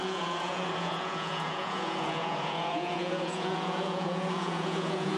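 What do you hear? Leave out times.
Several mini truck race engines running together on a dirt oval, a steady drone with no sharp revving.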